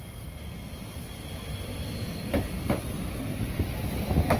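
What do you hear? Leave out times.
Chikuho Electric Railway 5000-series articulated low-floor tram passing close by, its rumble on the rails growing louder as it nears.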